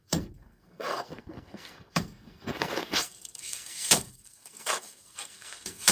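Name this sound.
mortar plastering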